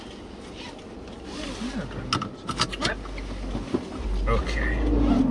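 Low rumble of a Subaru Forester's engine and tyres heard from inside the cabin while driving on a snowy road, growing louder in the second half. A few sharp clicks come about two to two and a half seconds in.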